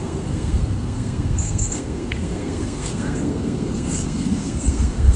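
Handheld camera carried while walking through grass: an irregular low rumble of handling and footsteps, with a few louder bumps near the end. A few faint, short high chirps sound over it.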